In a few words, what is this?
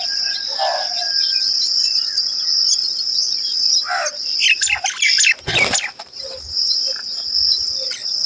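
myna chick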